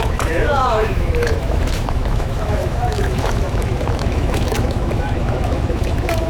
Tide, Quayside, Small pier
Zoom H6 + Rode NT4
Penghu County, Baisha Township, 22 October 2014